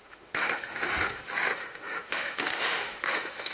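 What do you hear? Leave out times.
Skateboard wheels rolling over a rough, cracked concrete sidewalk, with repeated sharp clacks of the board's deck and tail hitting the concrete.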